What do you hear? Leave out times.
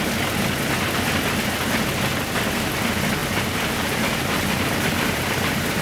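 Ilyushin Il-14's Shvetsov ASh-82T radial piston engine running steadily on the ground during an engine run-up, its propeller turning, with an even drone and no change in pitch.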